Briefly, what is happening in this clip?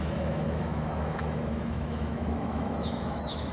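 Outdoor ambience of a steady low mechanical hum under a light wash of noise.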